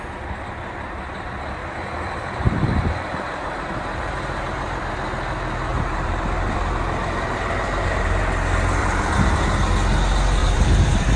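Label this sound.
truck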